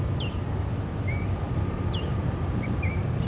Coney Island, Brooklyn, NY, USA - Riegelmann Boardwalk
Ocean Sounds.
Zoom H4n